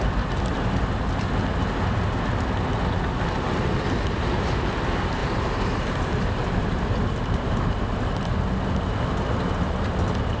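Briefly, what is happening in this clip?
Inside the cabin of a 1987 Toyota FJ60 Land Cruiser under way: its 4.0-litre inline-six engine runs with a tractor-like sound over road noise.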